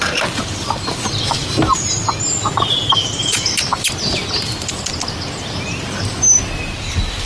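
Rhode Island Red cross White Wyandotte pullets clucking inside a wooden slatted crate, with scattered sharp taps, a small cluster of them about halfway through.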